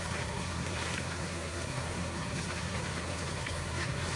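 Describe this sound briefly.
Tractor engine running steadily, driving the hydraulics of a Kadıoğlu sensor-arm rotary hoe as it tills the soil around a tree, with scattered light ticks over the drone.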